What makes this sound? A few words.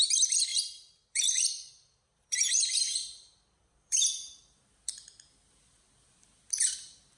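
lovebird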